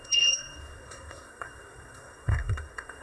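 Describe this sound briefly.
Glass-ceramic electric hob's touch control giving one short, high beep as a key is pressed.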